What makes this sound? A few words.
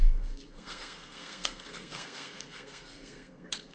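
eating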